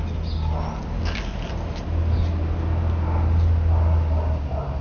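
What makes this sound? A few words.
dog claws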